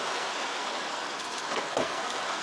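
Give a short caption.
Steady rain drumming on a car's roof and windows, heard from inside the car.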